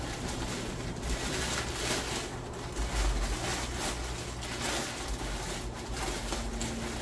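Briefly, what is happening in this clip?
Plastic packaging being crinkled and crumpled by hand, a continuous dense crackling.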